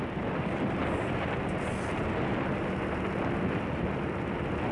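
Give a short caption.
Wind rushing over the microphone of a moving motorcycle, a loud steady rumble, with the motorcycle's engine running at a steady cruising speed underneath.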